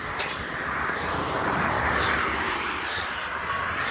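Road traffic noise: a vehicle's tyres and engine on the road, swelling as it passes about halfway through, over a steady low rumble.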